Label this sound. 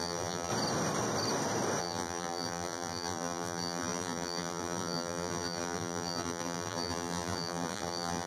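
cricket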